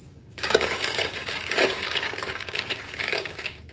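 Hollow plastic ball-pit balls clattering into a porcelain toilet bowl and against one another: a dense rattle of many small hits that starts about half a second in and lasts about three seconds.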